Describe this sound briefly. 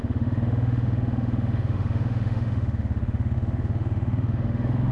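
Yamaha Kodiak 700 ATV's single-cylinder four-stroke engine running under way at a steady pace.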